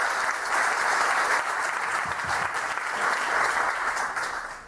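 Audience applauding steadily, stopping near the end.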